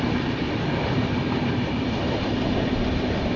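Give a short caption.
Sealdah Duronto Express passenger coach running along the track, heard from its open doorway: a steady rumble of wheels on the rails with the clickety-clack of rail joints.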